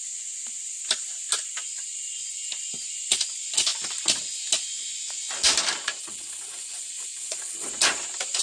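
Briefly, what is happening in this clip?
Insects droning steadily at a high pitch.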